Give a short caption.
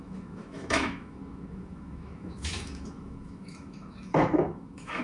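A ceramic mug and the plastic drip tray of a Nescafé Dolce Gusto Genio S coffee machine being handled on a countertop: about five separate clinks and knocks.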